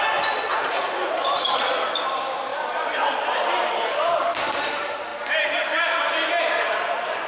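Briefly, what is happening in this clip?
Players calling and shouting across a gymnasium, echoing in the hall, with dodgeballs bouncing and smacking on the hardwood court.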